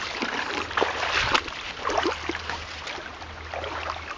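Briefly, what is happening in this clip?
Shallow forest stream flowing and trickling.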